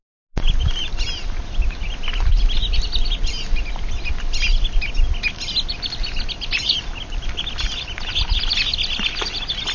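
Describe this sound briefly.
Ducks calling, a steady run of rapid high chirping calls in clusters, over low wind rumble on the microphone.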